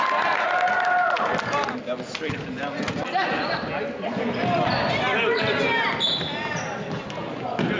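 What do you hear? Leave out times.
A basketball bouncing and being dribbled on a hardwood gym floor during a game, with players' and spectators' voices echoing in the hall.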